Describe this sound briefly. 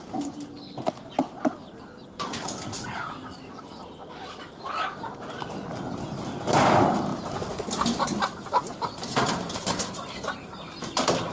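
Chickens clucking and calling.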